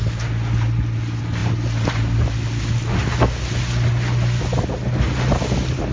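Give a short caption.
Small fibreglass boat motoring through choppy sea: its engine gives a steady low hum while the hull slaps and splashes through the waves. Wind buffets the microphone throughout.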